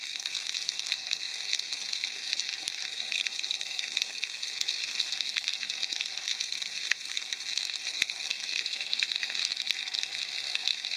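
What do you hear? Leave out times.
Underwater ambience over a coral reef, heard through a submerged camera: a steady hiss with fine crackling.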